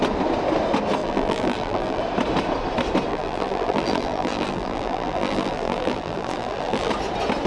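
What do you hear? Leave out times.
Narrow-gauge steam train, former Alaska Railroad 152 and its coaches, running past with many clicks from the wheels on the rails.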